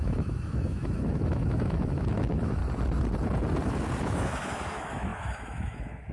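Front-loader garbage truck driving past, its engine and tyre noise swelling about four seconds in and fading as it moves away. Heavy wind buffets the microphone.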